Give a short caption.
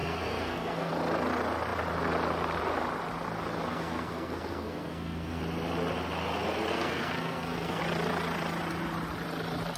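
Helicopter hovering overhead, its rotor and engine running with a steady beat.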